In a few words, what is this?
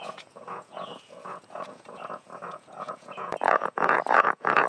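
food preparation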